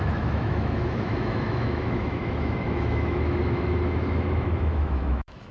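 Steady low rumble of vehicle noise with a faint high whine, cut off suddenly about five seconds in.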